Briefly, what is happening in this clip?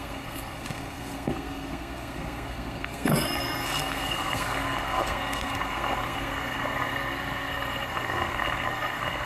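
Matt black Medieval FS-8 metal fidget spinner.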